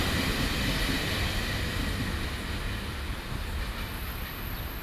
Zhenqian St., Shulin Dist., New Taipei City - Traveling by train
Traveling by train, Traffic Sound
Sony PCM D50+ Soundman OKM II